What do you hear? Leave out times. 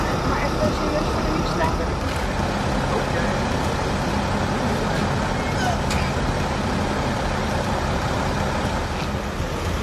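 A vehicle engine idling steadily, a constant low hum throughout.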